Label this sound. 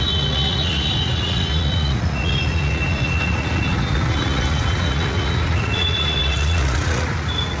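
traffic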